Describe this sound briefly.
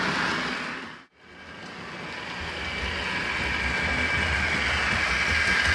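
HO scale model trains running on the track: a steady rolling whir of small wheels and motors.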